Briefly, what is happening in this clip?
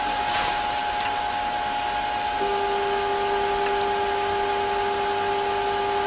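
Hitachi U-2000 spectrophotometer running a scan.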